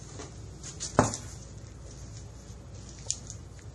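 A cat scuffling on carpet with a catnip-filled sock, with a sharp thump about a second in and a smaller tap later on.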